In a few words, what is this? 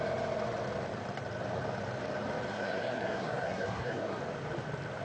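outboard motor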